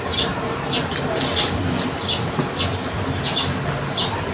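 Small birds chirping faintly in the background, a short high chirp about twice a second.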